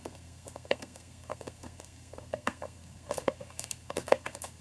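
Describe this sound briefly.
Long fingernails tapping on a cardboard tea box, many quick sharp taps.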